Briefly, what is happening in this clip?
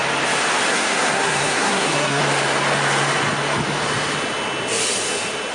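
A city bus pulling away across a bus station forecourt.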